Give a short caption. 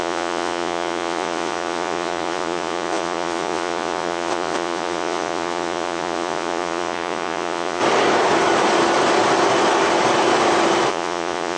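Radial-axial ring rolling mill running as it rolls a red-hot steel ring.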